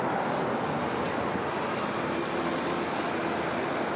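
Steady road traffic noise: a continuous rush of passing vehicles. The sound drops out briefly near the end.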